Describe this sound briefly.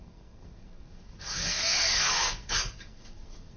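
Cordless drill driving a screw through a wooden bed slat into the frame.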